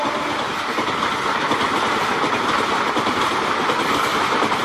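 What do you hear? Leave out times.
A WAP-7 electric locomotive approaching at about 110 km/h, its running noise growing steadily louder. It sounds two long horn blasts.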